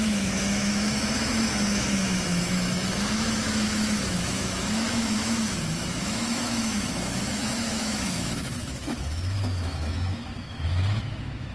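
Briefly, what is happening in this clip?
Diesel pulling tractors running flat out while dragging a weight-transfer sled down the track. In the first pull the engine pitch wavers up and down under load.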